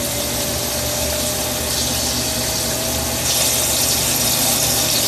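CNC lathe running with flood coolant pouring onto the spinning steel stock and splashing into the catch basket below, with a faint steady whine. About three and a half seconds in a brighter, louder hiss joins as the tool starts cutting the front profile.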